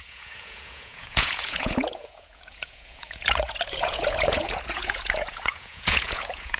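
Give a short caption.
Small sea waves breaking and surf sloshing and splashing right at the microphone, which sits at the waterline. Irregular surges come with several sharp slaps of water striking the camera.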